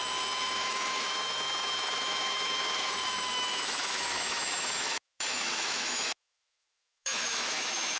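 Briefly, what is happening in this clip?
Helicycle's Solar T62 gas-turbine engine running with its rotor turning, heard loud from inside the cockpit: a high turbine whine over a steady rush of noise.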